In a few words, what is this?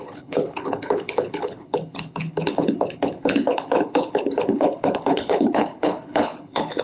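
spoon in bowl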